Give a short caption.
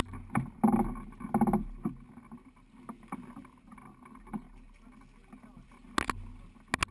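Sharp knocks and bumps on an inflatable flying-boat hull and its trike frame as a passenger climbs aboard.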